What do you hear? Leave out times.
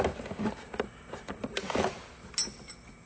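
Metal hand tools in a toolbox drawer being handled, with irregular sharp clacks and clinks, a couple of them ringing briefly.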